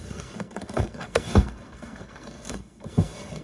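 A large cardboard box being handled and tipped on a countertop: several sharp knocks of cardboard against the counter, about a second in, again at a second and a half, and near three seconds, with scraping and rustling between.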